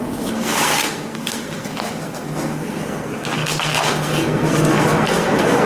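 Foam model-plane parts being handled: the tail section is rubbed and pressed onto the fuselage, making rustling and scraping with a few sharp clicks, the loudest about half a second in and around three and a half seconds in.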